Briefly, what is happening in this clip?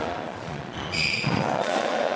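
A racketball rally.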